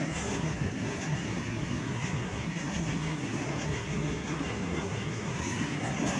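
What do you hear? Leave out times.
Coal-loaded freight hopper wagons rolling past at speed.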